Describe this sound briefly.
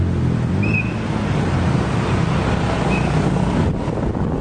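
Street traffic on a wet road: car and motorcycle engines running with a steady rumble and tyre hiss.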